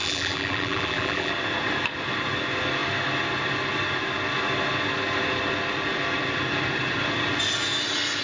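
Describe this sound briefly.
Stationary woodworking machines cutting wood. First a table saw runs as a strip of timber is ripped along its fence.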